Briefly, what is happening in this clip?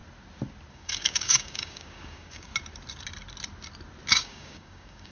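Small metal jewelry pieces, earrings and chain, clinking and jingling as they are handled by hand.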